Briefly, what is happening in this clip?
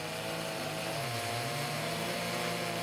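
Chainsaw cutting through firewood logs, its engine note rising and falling as it works.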